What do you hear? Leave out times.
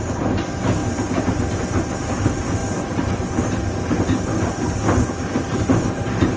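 Panasonic VX6 front-loading washing machine in the main wash of its Mud programme, its drum tumbling wet laundry. A steady churning hiss runs throughout, with scattered light knocks.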